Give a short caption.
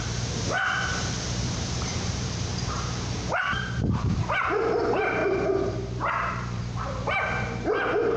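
Yorkshire terrier barking repeatedly, in runs of quick sharp barks broken by a few pauses.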